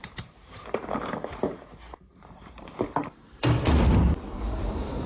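Rustling and small clicks as gear goes into a fabric backpack, then a wooden front door shutting with a heavy thunk about three and a half seconds in.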